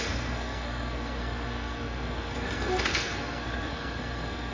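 Pneumatic drilling machine running with a steady hum, broken by two short hisses of air about three seconds apart.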